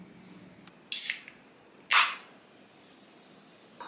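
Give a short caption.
Kitchenware being handled: dishes and utensils clink and knock.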